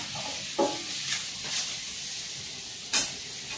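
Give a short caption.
Metal spatula scraping and knocking against a wok of thinly sliced shallots frying in oil, with a steady sizzle underneath as they are fried until crisp.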